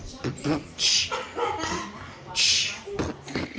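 A person beatboxing a simple beat with the mouth: short low thumps and clicks, with a loud hissing 'tss' about every one and a half seconds.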